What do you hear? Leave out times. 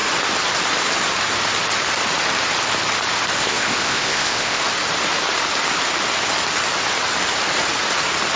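Steady rain, an even hiss with no breaks, used as a masking track. A faint low hum comes and goes underneath.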